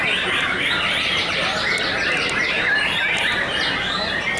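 Many caged white-rumped shamas (murai batu) singing against each other at once: a dense, unbroken tangle of whistles, chirps and quick trills.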